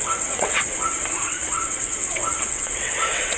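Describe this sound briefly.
Fingers working rice and fish curry on a steel plate and chewing, with a few sharp clicks.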